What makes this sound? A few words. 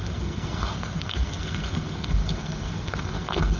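cockroaches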